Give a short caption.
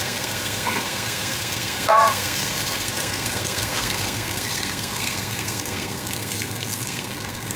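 Chicken broth poured from a metal pot into a hot wok of sautéed chicken and carrots, the liquid running in and sizzling.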